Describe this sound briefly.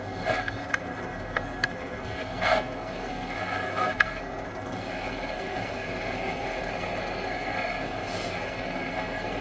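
Metal lathe running steadily with a small grooving tool cutting a brass workpiece.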